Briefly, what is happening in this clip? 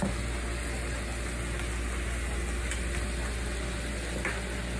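Pot of beet soup at a rolling boil on an electric stovetop: steady bubbling and sizzling with a few light clicks, over a constant low hum.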